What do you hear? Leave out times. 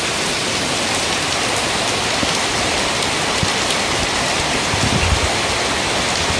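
Rain falling into standing water: a dense, steady hiss of drops.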